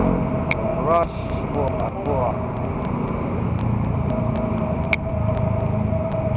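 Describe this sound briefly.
Street traffic noise and a steady low rumble while moving along a wet city street, with muffled voices in places.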